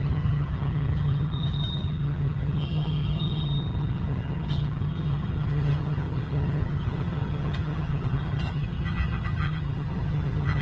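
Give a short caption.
Metal spatula scraping and tapping on a flat iron griddle (tawa).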